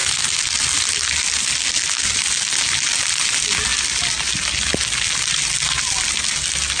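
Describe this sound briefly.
Steady hiss of wind and falling snow with a fine patter of flakes on the microphone, heard from a moving chairlift under a low rumble. A few sharp clicks come through.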